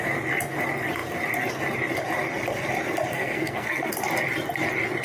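A metal spoon stirring and scraping against a heavy-bottomed metal pot, with small clinks and liquid sloshing, as rice-flour batter is poured little by little into boiling sugar water for rice halwa. A steady high hum runs underneath.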